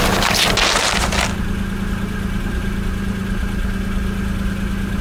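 Brief rustling at the start, then a car's engine idling steadily.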